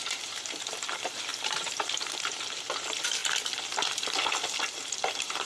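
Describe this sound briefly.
Whole fish frying in hot oil in a pot: a steady sizzle with frequent sharp crackles and pops.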